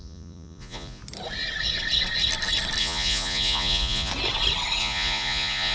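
A click about half a second in, then a spinning reel being cranked steadily: a continuous whirring of the reel's gears as the line is retrieved.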